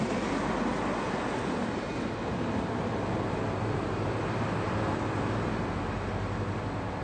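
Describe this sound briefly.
A push-pull passenger train passing close, a Wittenberger control car in front and the class 218 diesel-hydraulic locomotive 218 326-7 pushing at the rear: wheel and rail rumble builds and holds loud.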